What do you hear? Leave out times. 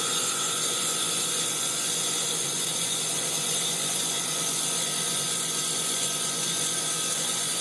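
Circular saw blade of a CNC wood lathe, its spindle at 3000 rpm, taking a 3 mm-deep cut along a turning wooden baseball bat blank. The sound is a steady, high-pitched whine and hiss that does not change.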